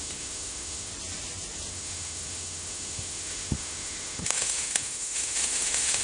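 Bacon and chopped onion frying in a non-stick pan in the bacon's own fat, sizzling and crackling; it comes in suddenly about four and a half seconds in, after a faint steady hiss.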